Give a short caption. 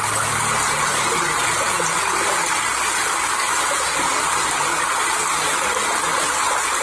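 Running water trickling steadily.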